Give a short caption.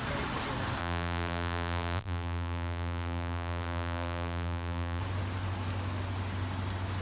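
Fire engine pumps running with a steady low drone under a broad wash of noise from water streams hitting the fire.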